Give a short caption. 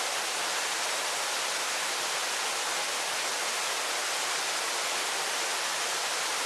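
Waterfall: water falling and splashing onto rock and a pool, a steady, even hiss with little low rumble.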